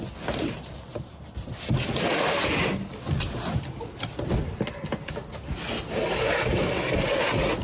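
A large cardboard shipping box being handled and turned over: a sharp knock about one and a half seconds in, then scraping and rustling of cardboard, a few more knocks, and another stretch of scraping and rustling near the end.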